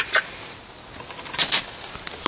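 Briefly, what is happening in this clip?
Appenzeller Spitzhauben chickens cackling.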